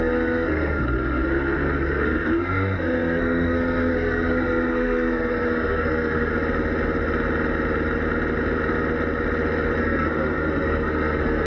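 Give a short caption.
Yamaha Blaster ATV's single-cylinder two-stroke engine running under way, its revs dropping and climbing several times over the first part.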